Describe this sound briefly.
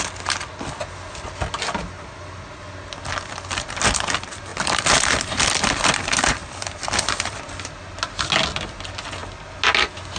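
Clear plastic bag crinkling in irregular bursts as a plastic model-kit sprue is handled inside it and drawn out.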